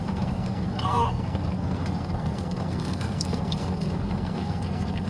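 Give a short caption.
Steady low hum inside a parked car's cabin, with faint chewing and small clicks from handling food.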